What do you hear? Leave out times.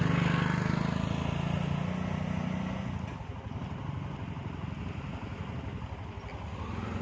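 A motor vehicle engine running steadily, with a pulsing low rumble.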